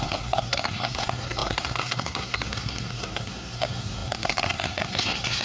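Small plastic toy figurines tapped, hopped and scraped on rough asphalt, giving faint irregular ticks and clicks.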